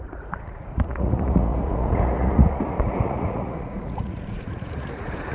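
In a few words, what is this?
ocean waves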